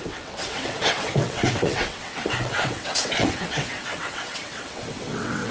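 Two Cavalier King Charles spaniels, a Blenheim and a black and tan puppy, play-wrestling: irregular panting and short snuffling noises, with a longer low-pitched sound about four and a half seconds in.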